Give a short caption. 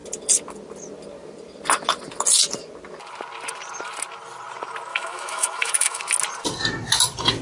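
Tape and paper masking being slit and peeled off painted lantern parts: quiet, scattered crackles and short rips.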